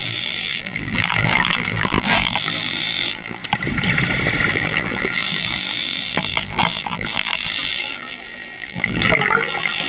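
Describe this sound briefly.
Scuba diver breathing through a regulator underwater.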